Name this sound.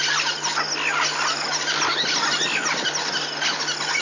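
animal chirps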